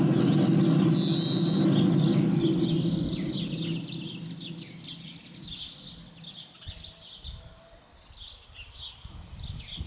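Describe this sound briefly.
Birds singing outdoors.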